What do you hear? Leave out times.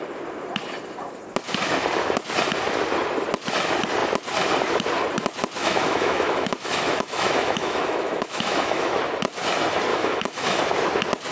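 TKB880 "Gargara" consumer firework cake (1-inch and 0.8-inch calibre, 293 shots) firing.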